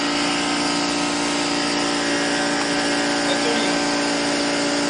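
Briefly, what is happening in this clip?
A motor running steadily at a constant speed, a continuous even hum with no revving or change in pitch.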